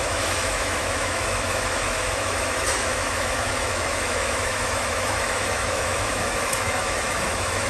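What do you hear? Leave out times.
Steady background rumble and hiss with a faint steady hum, no distinct events.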